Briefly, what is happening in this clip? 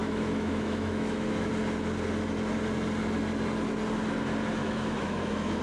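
Skid steer engine running steadily under load while a pen is cleaned out.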